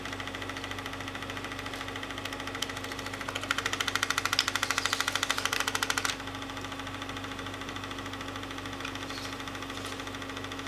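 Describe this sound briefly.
Movie projector running.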